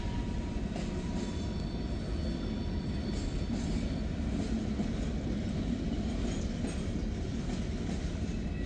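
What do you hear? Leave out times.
Freight cars of a CSX mixed manifest train rolling past: a steady, loud rumble of steel wheels on the rails, with a few thin, high wheel squeals coming and going.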